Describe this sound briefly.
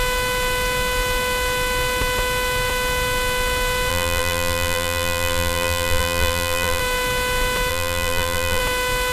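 Steady electrical hum and whine in the recording.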